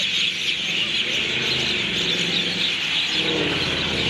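Many common mynas calling at once in a tree, an evening roosting chorus: a loud, dense din of overlapping shrill chattering calls that keeps up without a break.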